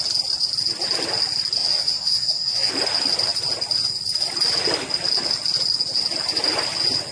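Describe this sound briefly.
A spinning reel being cranked as a hooked fish is reeled in, with irregular rustling and handling noise.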